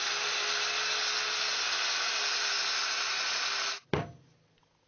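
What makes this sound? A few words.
circular saw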